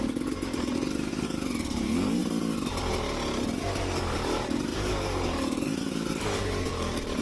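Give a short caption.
Enduro motorcycle started on its electric starter.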